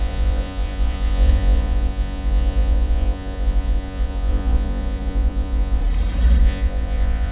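Engine of a lowered square-body Chevrolet pickup rumbling steadily as the truck rolls past through a parking lot.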